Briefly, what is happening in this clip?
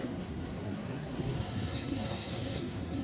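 CSX freight train of autorack cars rolling past at close range: a steady rumble of steel wheels on the rails, with high-pitched wheel squeals coming and going.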